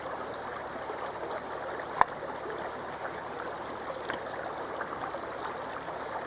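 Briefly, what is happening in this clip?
River water rushing steadily over rocks, with a few sharp clicks standing out now and then.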